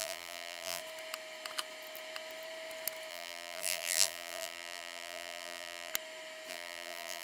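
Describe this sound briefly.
Small sharp clicks and taps of metal tweezers and a soldering iron tip against a circuit board while a tiny surface-mount capacitor is placed and soldered.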